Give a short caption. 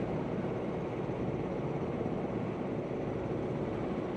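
A sailing catamaran's engine running steadily as the boat motors under way with its sails down, a steady drone with several held tones.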